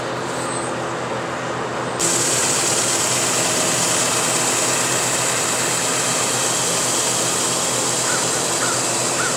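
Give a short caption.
Cloth rubbing polishing paste onto a black walnut bowl spinning on a wood lathe.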